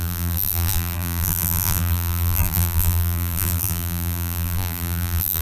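Computer keyboard keys tapped in a few short, scattered runs, typing a number into a search box.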